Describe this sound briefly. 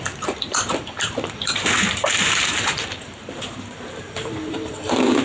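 Crunchy bhujia, a fried gram-flour noodle snack, being bitten and chewed.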